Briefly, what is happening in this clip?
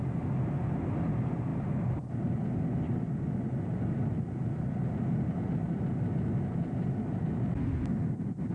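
Airliner cabin noise in flight aboard a Boeing 747: a steady, low rush of airflow and engine noise.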